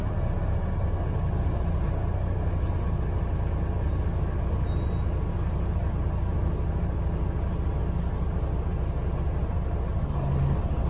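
Double-decker bus in motion, heard from inside on the upper deck: a steady low engine rumble with road and body noise.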